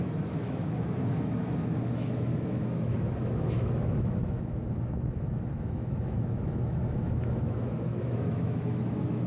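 ProTemp Sun-Stream PT-70-SS radiant kerosene heater running with its burner lit: a steady low drone from its fan and burner.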